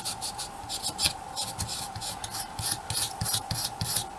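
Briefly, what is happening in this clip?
Fingertips rubbing silver metallic paste onto the bars of a small painted miniature grate: faint, quick repeated rubbing strokes.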